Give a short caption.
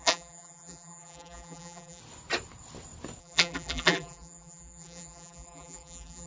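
Insects trilling steadily at a high pitch, broken by a few sharp knocks.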